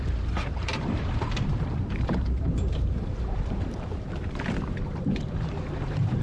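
Wind rumbling on the microphone out on open sea, with scattered sharp clicks and knocks as freshly caught yellow croakers are unhooked and handled on deck.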